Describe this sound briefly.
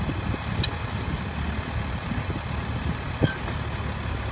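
Tractor engine running steadily under load as it pulls a plough through the soil.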